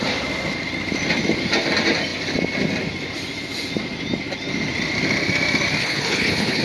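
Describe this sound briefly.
Bulldozer working.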